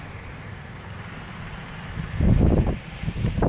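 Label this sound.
wind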